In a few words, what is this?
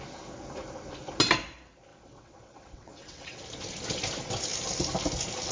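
water tap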